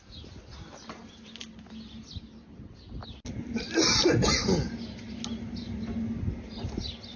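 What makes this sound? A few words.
cough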